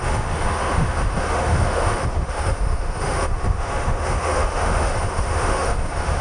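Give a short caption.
Fishing boat engine running steadily under way, mixed with wind buffeting the microphone and choppy water.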